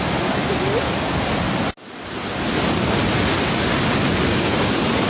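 Fast, swollen mountain river (the Ganga) rushing beneath a bridge, a steady whitewater noise. It cuts out abruptly a little over one and a half seconds in and fades back up.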